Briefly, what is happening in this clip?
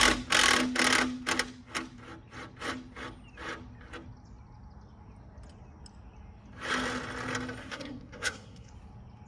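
Cordless power tool run in quick short bursts, loosening bolts.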